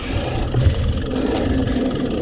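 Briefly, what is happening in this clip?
Wind buffeting a GoPro mounted on a single-speed cyclocross bike as it is ridden hard over rough ground.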